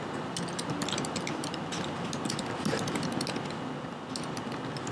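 Typing on a computer keyboard: a run of light key clicks, with one louder click a little over two and a half seconds in.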